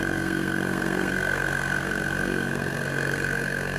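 12-volt single-piston portable air compressor running steadily, with a high whine over its motor hum, as it pumps air into a flat car tyre.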